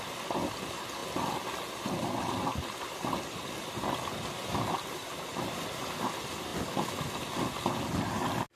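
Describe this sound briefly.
Water trickling and splashing.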